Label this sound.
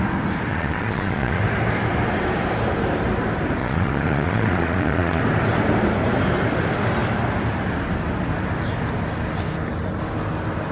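vehicle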